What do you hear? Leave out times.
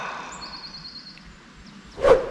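Small birds chirping, with a short trill of quick repeated high notes.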